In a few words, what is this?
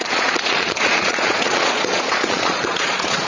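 applause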